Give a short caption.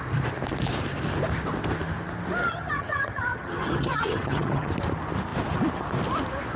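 Footsteps on a sandy path scattered with twigs.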